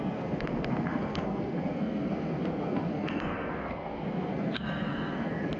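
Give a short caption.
Steady rush of a small, fast stream running over riffles and a low cascade. Many light, sharp ticks are scattered through it, with a few brief hissy streaks.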